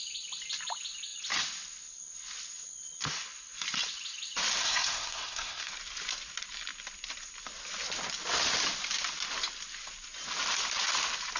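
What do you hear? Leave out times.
Forest ambience.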